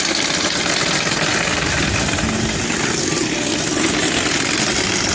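Children's ride-on drift carts rolling along a paved path, their small hard wheels making a steady, rough rolling noise.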